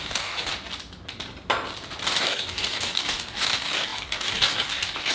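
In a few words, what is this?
crinkling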